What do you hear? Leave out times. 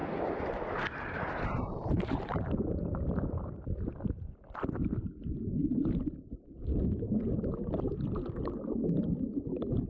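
Water rushing down a natural rock water slide.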